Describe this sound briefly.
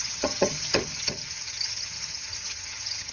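Garlic and tomato wedges sizzling in hot oil in a nonstick frying pan, a steady hiss that slowly grows quieter.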